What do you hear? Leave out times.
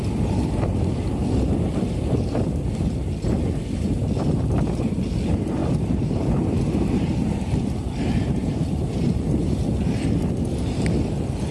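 Wind buffeting the microphone of a camera carried on a moving bicycle: a steady, loud low rumble with no let-up.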